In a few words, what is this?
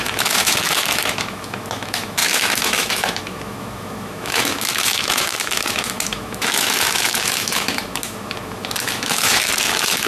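plastic bag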